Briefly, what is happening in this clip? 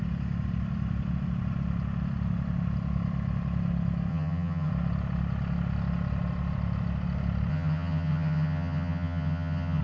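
John Deere 435 tractor's two-cylinder GM 2-53 two-stroke diesel engine running steadily at a low, even speed as the tractor drives slowly across the grass.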